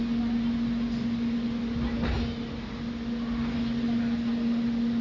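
Cabin noise of an electric airport train in motion: a steady electrical hum over a running rumble, with a brief knock about two seconds in and a short click near the end.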